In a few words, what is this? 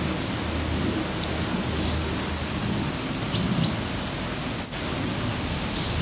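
bird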